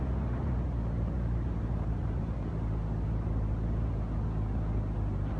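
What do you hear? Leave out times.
A steady low engine drone, an engine or motor running at an even speed throughout.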